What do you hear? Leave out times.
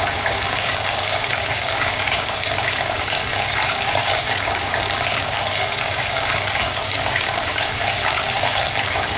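Tabletop fountain water falling in thin streams from three spouts and splashing steadily into its basin.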